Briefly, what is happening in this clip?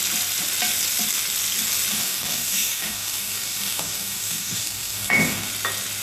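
Chopped onions sizzling in hot oil in a stainless steel pot while a wooden spoon stirs them.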